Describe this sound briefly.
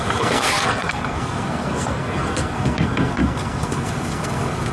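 Small goat kid's hooves clattering and knocking on a plywood roof as it hops and turns, in irregular clusters of sharp taps over a steady background hiss.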